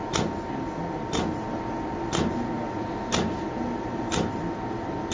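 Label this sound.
medical laser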